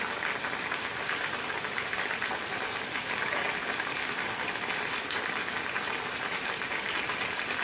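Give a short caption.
Broth simmering in a saucepan of daikon, carrot and fried fish balls, a steady faint bubbling and crackling.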